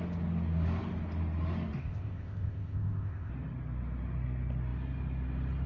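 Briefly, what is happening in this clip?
Vehicle engines idling with a steady low drone.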